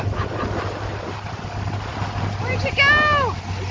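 Suzuki 90 outboard motor running steadily at speed, with water rushing in the boat's wake and wind on the microphone. Near the end comes one drawn-out, high-pitched excited squeal from a person.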